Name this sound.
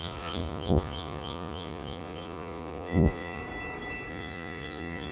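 bird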